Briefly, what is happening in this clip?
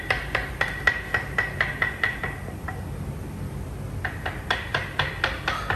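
Rapid hammering.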